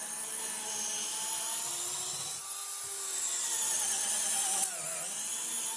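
A Bosch 12V cordless drill/driver in low gear (speed one) boring a large twist bit into a wooden board. The motor whines steadily under load, its pitch sagging briefly as it bogs just after the start and again about four and a half seconds in.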